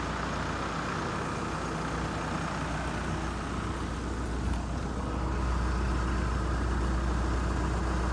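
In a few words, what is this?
diesel engine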